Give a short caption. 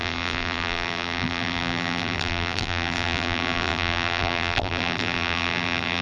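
A Crane Carrier LET garbage truck's diesel engine running steadily at idle, with an even mechanical hum.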